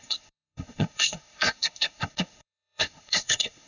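Typing on a computer keyboard: irregular keystroke clicks in short runs, with brief pauses between them.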